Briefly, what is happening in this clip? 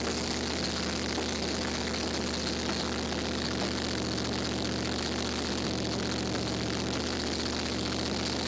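Hot rod roadster's engine idling steadily.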